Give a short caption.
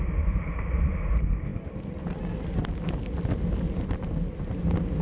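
Wind rumbling over the microphone of a camera mounted on a racing bicycle at speed, with tyres hissing on a wet road.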